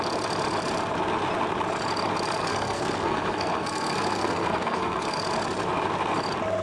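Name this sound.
metal lathe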